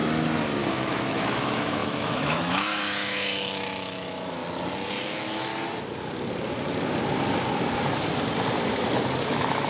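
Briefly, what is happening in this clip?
Several motorcycle engines running together, idling with blips of the throttle.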